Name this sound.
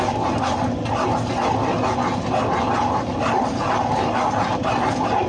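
spoon stirring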